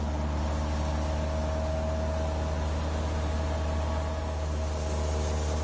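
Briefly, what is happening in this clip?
Ford 3610 tractor's three-cylinder diesel engine running steadily at working speed, driving a wheat thresher through its PTO, with the thresher running alongside.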